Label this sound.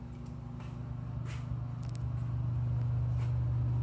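motor hum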